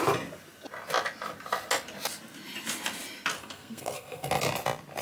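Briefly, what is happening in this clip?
HDMI and USB cable plugs being handled and pushed into the ports of a KVM switch: irregular plastic clicks, taps and rattles.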